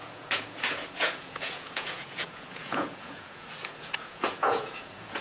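Footsteps: a string of short, irregular steps, about two or three a second, over a faint steady hum.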